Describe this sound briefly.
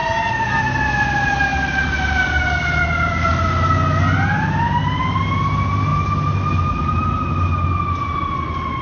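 FDNY heavy rescue truck's siren wailing in long, slow sweeps as the truck drives off.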